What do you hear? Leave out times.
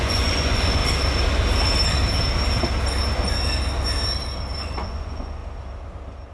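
Train of passenger coaches rolling past, the wheels rumbling on the rails with a few clicks over the joints.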